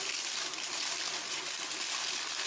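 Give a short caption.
Aluminium foil crinkling and rustling with many small crackles as hands press and fold it around a slab of grilled honeycomb.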